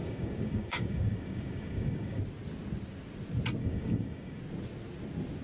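Two sharp clicks about three seconds apart as a DDR2 laptop RAM stick is pressed into its memory slot on the motherboard, with faint handling noise between them.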